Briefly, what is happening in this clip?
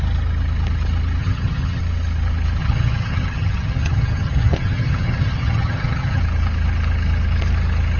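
Massey Ferguson 7250 DI tractor's three-cylinder diesel engine running steadily, driving a round straw baler as it picks up paddy straw, with the baler's machinery adding a steady mechanical rattle.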